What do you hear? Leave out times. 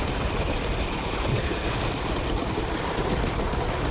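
Miniature ride-on steam train running: a steady rumble of the locomotive working and its wheels on the rails.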